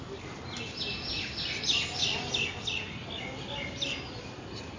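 A bird calling a run of about a dozen short, high notes, roughly four a second, starting about a second in and stopping after about three seconds, over a steady low background rumble.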